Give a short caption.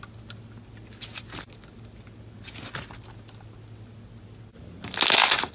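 Slime being pressed, squeezed and poked by hand, giving sharp wet pops and clicks at irregular intervals.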